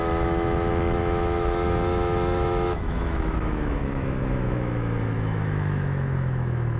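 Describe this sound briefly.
A high-compression Suzuki Raider R150 single-cylinder motorcycle accelerating hard from a start. The engine pitch climbs and drops back at five quick upshifts, which the rider says ran into the rev limiter.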